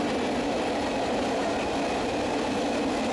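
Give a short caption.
Long freight train of covered hopper wagons rolling past close by: a steady, loud wheel-on-rail rumble with faint wavering high-pitched wheel tones.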